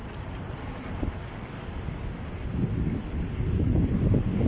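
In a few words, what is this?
wind noise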